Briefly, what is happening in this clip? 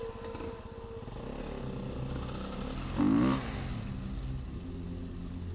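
KTM enduro dirt bike engine running as the bike rides along a forest trail.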